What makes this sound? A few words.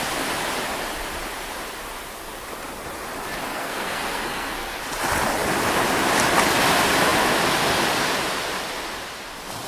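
rushing noise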